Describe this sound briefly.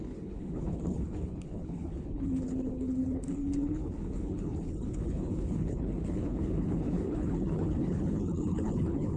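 Cabin sound of an Airbus A320-family airliner landing.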